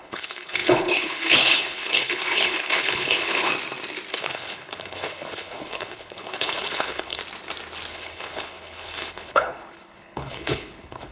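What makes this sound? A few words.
plastic packaging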